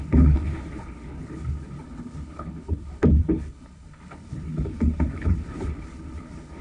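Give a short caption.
Six-person outrigger canoe under way at sea.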